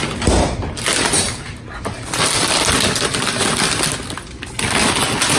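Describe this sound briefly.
A plastic bag of broccoli crinkling and rustling as it is handled.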